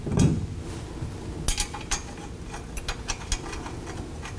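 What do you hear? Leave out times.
Irregular light metallic clicks and knocks of steel rack hardware being handled: a carriage bolt, washer and lock nut fitted by hand as a tubular steel rail tube is seated in its bed-rail bracket.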